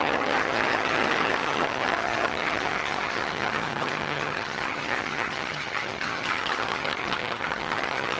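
A hall crowd applauding: the dense, steady patter of many hands clapping, so loud that the vote figure just read out is drowned for some listeners.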